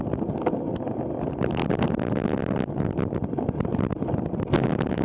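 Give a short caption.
A cyclo-cross bike ridden over sand, dirt and grass, heard from a camera mounted on it: steady wind buffeting the microphone and tyre rumble, with frequent knocks and rattles as the bike goes over bumps.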